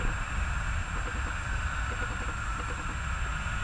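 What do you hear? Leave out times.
Boeing 737-800's CFM56 jet engines running at low taxi power, a steady whine and hiss over a low rumble.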